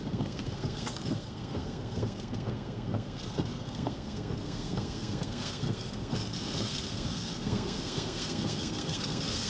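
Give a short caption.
Hurricane-force eyewall winds of a Category 4 hurricane with driving rain: a loud, unbroken rush of noise with a deep rumble underneath.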